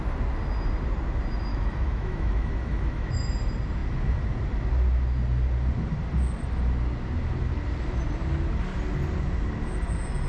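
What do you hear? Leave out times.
Steady rumble of slow traffic in a road underpass, with tyres on the wet road surface and a faint steady high tone.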